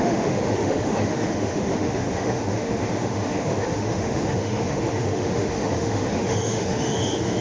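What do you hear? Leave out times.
Long heavy freight train rolling past at speed.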